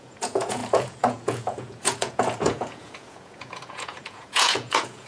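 Mechanical clicks and knocks of a bolt-action rifle and its bipod being handled on a wooden bench: a quick run of small clicks in the first three seconds, then two sharper knocks about four and a half seconds in.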